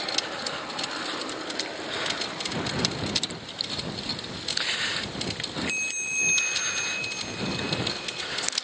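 Steady crackling and rustling noise on a body-worn earpiece microphone while cycling, from wind and rubbing on the mic.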